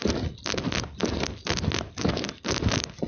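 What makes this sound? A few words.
footsteps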